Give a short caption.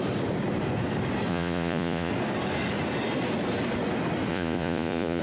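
Double-stack container well cars of a CSX intermodal freight train rolling past at close range: a loud, steady rumble of steel wheels on the rails.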